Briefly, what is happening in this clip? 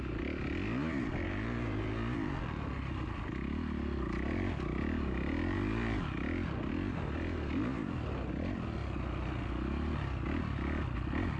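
Kawasaki dirt bike engine running hard and revving up and down continuously as it is ridden along a trail.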